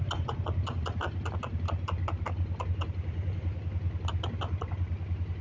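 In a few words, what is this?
bird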